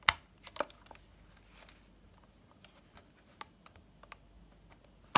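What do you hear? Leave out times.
Olympus Trip AF 50 compact 35mm film camera being handled: scattered plastic clicks and snaps as its back door is unlatched, opened and shut.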